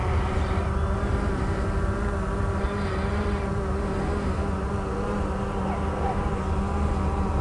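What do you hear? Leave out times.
DJI Phantom 3 Professional quadcopter's propellers whining: a buzz of several pitches that waver slightly, growing slowly fainter as the drone flies off across the lake.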